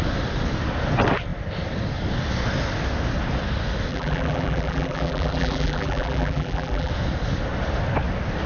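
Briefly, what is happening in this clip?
Loud, steady wind rushing over the microphone of an inline speed skater moving at race speed, with a few brief swishes.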